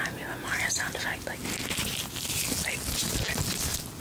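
Disposable rubber gloves rubbing, stretching and crinkling as the hands move close to a microphone. The rubbing grows louder and fuller near the end.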